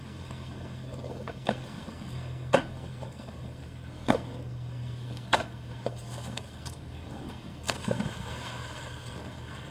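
Skateboard on a wet concrete ledge: a handful of sharp clacks from the wheels and board, about a second apart, over a steady low hum.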